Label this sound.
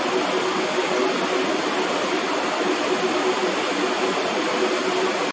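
noise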